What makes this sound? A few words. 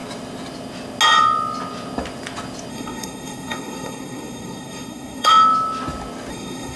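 crockery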